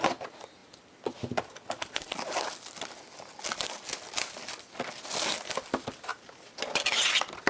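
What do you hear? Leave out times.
Plastic wrapping crinkling, crackling and tearing as a sealed box of 2012 Certified football cards is stripped and its card packs are ripped open. The crackle is dense and busy throughout.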